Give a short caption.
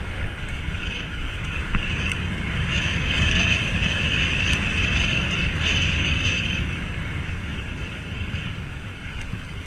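Electric mountain bike with a Bafang BBS-02 mid-drive motor ridden along pavement, with steady wind rush on the microphone and tyre noise.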